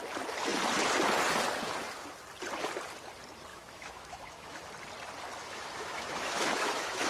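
A person's slow, audible breathing in a held resting yoga pose: a soft rushing sound that swells about half a second in, fades, and builds again near the end.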